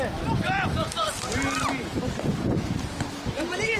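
Several short shouted calls from people around a youth football pitch, each rising and falling in pitch, over a low rumble of wind on the microphone.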